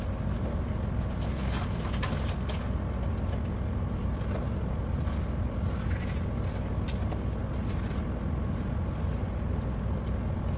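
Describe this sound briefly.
Knife slicing raw beef on a plastic cutting board: scattered light taps of the blade on the board, with a few sharper clicks, over a steady low hum.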